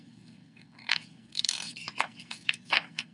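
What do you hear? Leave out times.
Paper pages of a picture book being handled and turned: a series of short rustles and crinkles.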